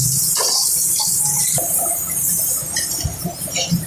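Potato fries sizzling steadily in hot ghee in a wok during their second fry, stirred with a wire spider strainer that scrapes and clinks a few times.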